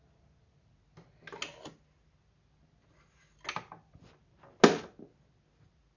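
Plastic controls of a Watson RR5888 radio cassette CD player clicked by hand: three short groups of clicks about a second and a half, three and a half and four and a half seconds in, the last the sharpest and loudest, as the unit is switched on.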